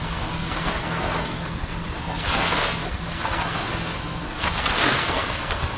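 Water splashing in two hissing surges about two seconds apart, over a steady low engine hum and wind on the microphone.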